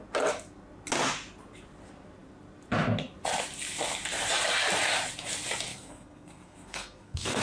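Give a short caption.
Plastic toy molds filled with a crumbly sand-like mixture being handled. Sharp taps and clicks come as the molds are picked up and set down.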